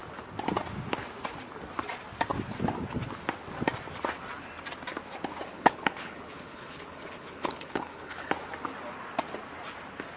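Tennis rally on a clay court: rackets striking the ball back and forth in sharp separate hits, with footsteps moving on the clay between them.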